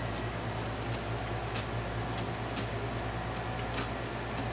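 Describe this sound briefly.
Heavy bone-cutting knife chopping across a pike conger's flesh and fine bones onto a cutting board (honekiri).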